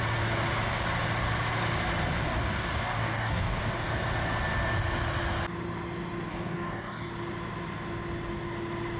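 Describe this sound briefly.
Heavy farm machinery working in a maize harvest: a loud, steady engine drone with a constant whine on top.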